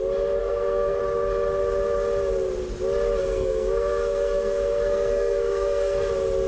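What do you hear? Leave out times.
Steam locomotive's chime whistle blowing one long, loud blast of three close notes sounded together as a chord.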